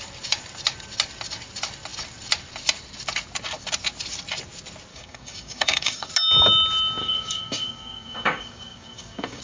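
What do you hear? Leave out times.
Ratcheting wrench backing out water pump bolts on a Mazda/Ford 3.0L V6: scattered clicks and light metal taps.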